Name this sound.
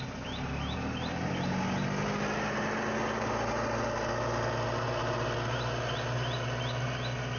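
vehicle engine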